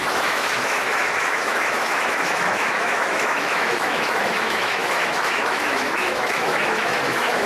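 An audience applauding, starting all at once and holding steady.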